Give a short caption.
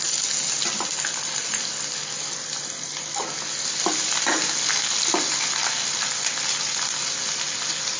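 Sliced onions frying in hot oil in a kadhai.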